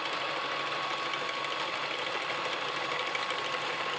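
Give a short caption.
Electric stand mixer running steadily with a high motor whine, its twin beaters whipping chocolate mousse powder and milk in the bowl.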